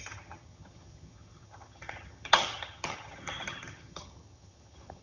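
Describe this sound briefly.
Blue-and-gold macaw cracking a walnut with its beak on a hard tabletop: scattered sharp cracks and clicks.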